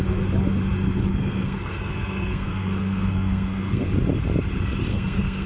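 Small farm tractor's engine idling with a steady, even low hum, with a few brief louder sounds about three and a half seconds in.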